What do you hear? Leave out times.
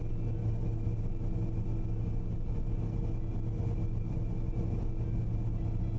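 Combine harvester heard from inside its cab while cutting wheat: a steady drone of engine and machinery with a constant low hum and a faint high whine.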